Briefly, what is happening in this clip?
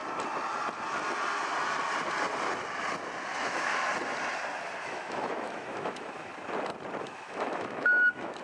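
Caterpillar IT18B wheel loader's diesel engine running as it drives.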